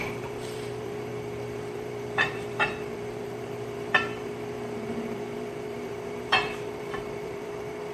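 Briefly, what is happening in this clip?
Steel square bar clinking against the anvil as it is handled and turned, a handful of sharp metallic knocks that ring briefly.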